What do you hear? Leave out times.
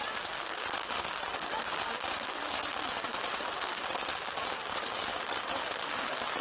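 Set-piece ground fireworks crackling continuously, a dense steady stream of tiny pops with a few sharper ones mixed in.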